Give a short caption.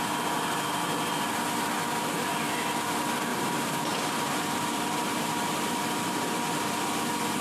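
A steady mechanical hum with a constant high whine running through it, and a couple of faint clicks.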